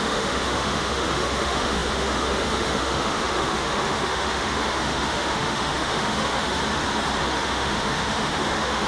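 Heavy rain falling, a steady even hiss.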